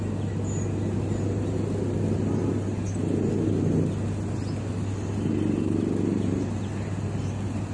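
A dove cooing three times, each low call lasting about a second, over a steady low hum.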